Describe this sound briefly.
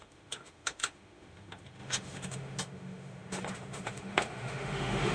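Scattered light clicks and taps of a TV circuit board and tools being handled on a workbench.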